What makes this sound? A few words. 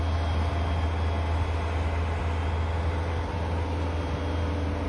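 travel lift engine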